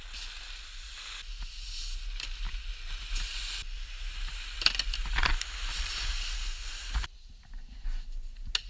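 Wind buffeting an action camera's microphone, mixed with the scrape of snowboard edges over snow and a few short knocks; the sound changes abruptly about seven seconds in.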